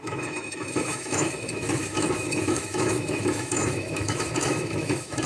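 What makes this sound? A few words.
piston ring filer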